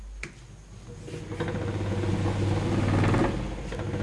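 Electric churner (rai) motor driving a homemade plastic fan blade, switched on with a click about half a second in. It spins up with a rising hum and rattle, then runs fast and steady.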